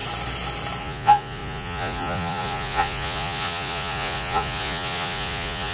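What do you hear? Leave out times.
Pork belly slices sizzling loudly on a hot griddle pan.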